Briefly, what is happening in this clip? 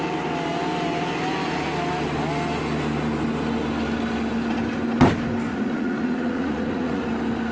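Work truck engine running steadily.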